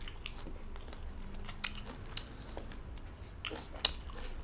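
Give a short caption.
Close-miked eating sounds: chewing of rice and fried chicken gizzard eaten by hand, with scattered small wet clicks and crunches.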